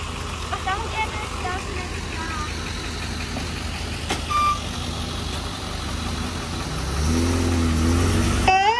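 Ambulances driving slowly past close by, engines running with a steady low rumble that grows louder as one passes. Near the end a siren comes on, rising quickly and then holding a steady tone.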